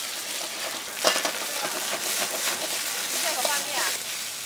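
Egg and bean sprouts sizzling in a hot wok over a gas burner while a metal ladle stirs and scrapes, with one sharp clank of the ladle against the wok about a second in.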